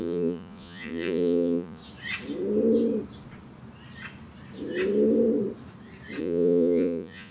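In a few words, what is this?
pigeon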